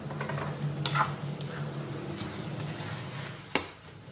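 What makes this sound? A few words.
frying pan stirring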